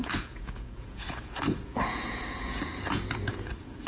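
2018 Topps Star Wars Galaxy trading cards being flipped through by hand: a faint card snap each time one is slid off the front of the stack, three times, about a second and a half apart.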